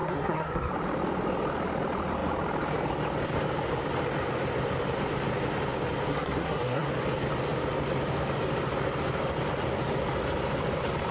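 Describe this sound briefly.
Class 31 diesel locomotive's English Electric 12SVT V12 engine working hard under full power, heard close up from the train.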